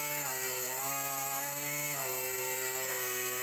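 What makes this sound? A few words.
die grinder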